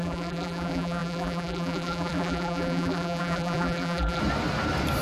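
Vintage wooden electric tram running along street rails and drawing alongside: a steady rolling rumble that grows louder, with a thin steady whine that strengthens in the second half.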